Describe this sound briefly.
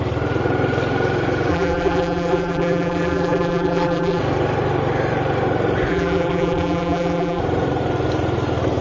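Motorcycle engine running at a steady speed while riding along a dirt lane.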